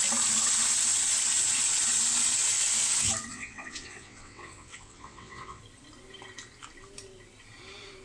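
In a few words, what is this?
water tap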